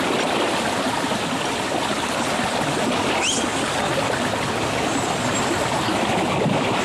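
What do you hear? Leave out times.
Steady rush of flowing river water.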